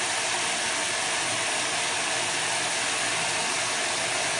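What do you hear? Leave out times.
Steady, even rushing noise from the bathtub, with a faint low hum beneath it.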